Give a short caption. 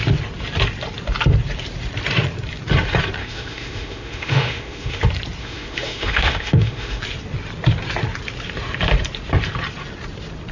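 Gloved hands rubbing and handling a raw, seasoned whole chicken on a metal sheet pan: irregular soft rubbing with scattered small clicks and knocks.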